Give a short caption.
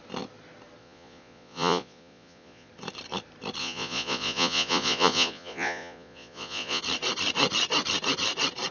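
Hand saw making stop cuts across a wooden kuksa blank. A few scattered knocks and taps come first.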